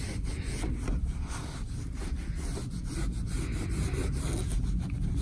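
Microfiber cloth rubbing back and forth over a car's painted bodywork around the third brake light opening, wiping off old adhesive residue. The sound is faint, made of uneven scrubbing strokes.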